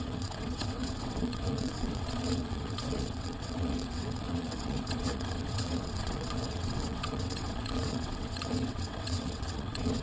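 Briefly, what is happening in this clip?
Bicycle tyre rolling on coarse chip-seal tarmac, heard from a camera mounted low beside the front wheel, with steady road rumble and wind noise.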